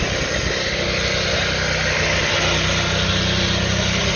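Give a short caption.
An engine running steadily at idle, with an even, unchanging hum.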